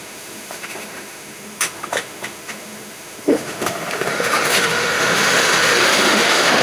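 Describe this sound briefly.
Model railway train running: a small electric motor whirring, with wheels rattling over the track.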